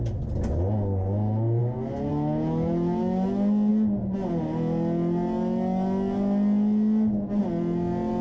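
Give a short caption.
Opel Astra F GSi rally car's four-cylinder engine under hard driving, heard from inside the cabin.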